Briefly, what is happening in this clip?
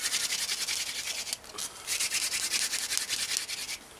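Hand-drill friction fire: a 22 cm dense-flowered mullein spindle spun between the palms in a linden hearth board, making a dry rasping grind.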